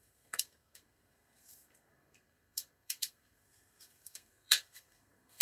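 Scattered sharp metallic clicks and clanks from a socket wrench on a cylinder head bolt of a Ford 351 Windsor V8, as the bolt is strained at without breaking loose. The loudest click comes about four and a half seconds in.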